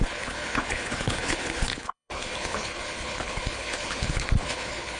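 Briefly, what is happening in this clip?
Scattered clicks, knocks and rattles of a hand tool and plastic bodywork being handled as a dirt bike's fuel tank and seat are unbolted and lifted off, over a steady low hum.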